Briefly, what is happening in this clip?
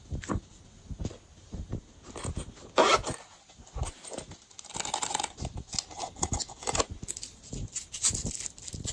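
Close handling of slime and small plastic tubs of add-ins over glass trays: scattered light clicks and crackles, with a few short rustling bursts.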